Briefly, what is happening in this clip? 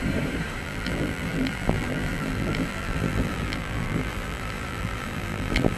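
Steady city traffic hum along an urban river walkway.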